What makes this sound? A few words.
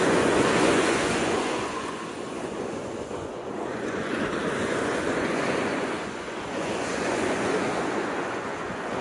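ocean surf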